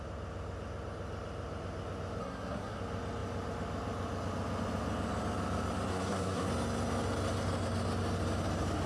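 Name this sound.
diesel locomotive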